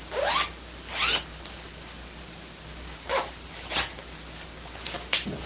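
Zipper of a fabric cushion cover being pulled in short strokes: two longer zips about half a second in, then several quicker ones.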